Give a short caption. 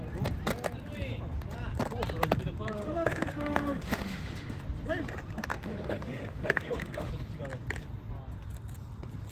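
Voices of baseball players calling out across the field, not close to the microphone, with a few sharp knocks.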